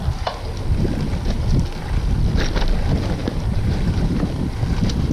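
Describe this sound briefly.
Wind buffeting the microphone of a camera on a moving bicycle: a steady low rumble, with a few light clicks and rattles scattered through it.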